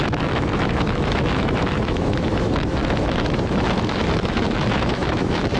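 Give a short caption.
Steady wind rush buffeting the microphone of a camera on a moving Kawasaki Ninja ZX-10R at road speed, with little of the engine coming through.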